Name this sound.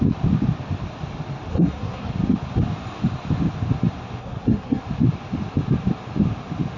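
handling noise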